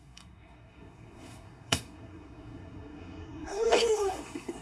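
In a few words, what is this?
baby laughter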